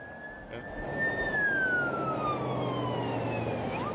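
Wailing siren of a police car passing on the highway: the tone holds, slides slowly down in pitch, then sweeps back up near the end, over the rush of passing traffic.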